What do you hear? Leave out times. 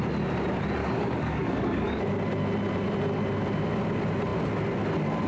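Military vehicle's engine and drivetrain running, heard from inside the crowded troop compartment: a loud, steady rumble with a droning whine, its character changing abruptly a few times.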